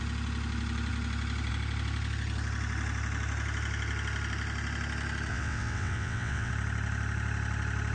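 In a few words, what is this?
vehicle engine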